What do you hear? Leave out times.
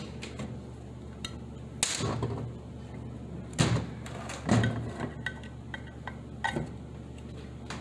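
Steel hand tools clinking, tapping and scraping against the aluminium valve body of a 4T40E automatic transmission as it is taken apart: an irregular run of sharp metallic clicks and knocks.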